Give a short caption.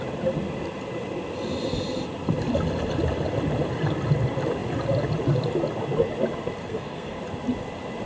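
Scuba diver breathing through a regulator underwater.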